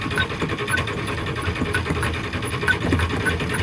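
Starter motor cranking the cold Chrysler 440 big-block V8 of a 1979 Winnebago, steadily, without the engine catching, after it has sat for about a month; the cranking stops near the end.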